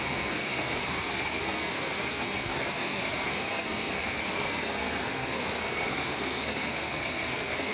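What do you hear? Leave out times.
Machinery running steadily.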